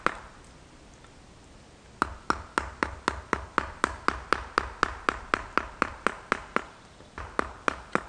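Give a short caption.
Wooden mallet striking the handle of a carving gouge, driving it into a log round.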